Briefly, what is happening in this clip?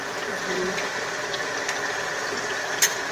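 Red snapper pieces frying in hot oil in a pan, giving a steady sizzle.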